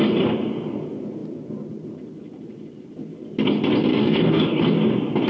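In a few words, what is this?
fireworks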